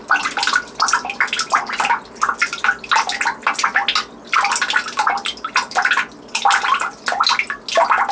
Some snow is melting in the street close to the port of Turku, drops of water are falling inside the manhole. Very close recording with the mic as close as possible.
Recorded with an ORTF setup Schoeps CCM4 x 2 on a Cinela Suspension
Recorder MixPre6 by Sound Devices
Recorded on 7th of April 2019 in Turku, Finland.
During a residency at Titanik Gallery.
GPS: 60.435320,22.237472
Turku, Finland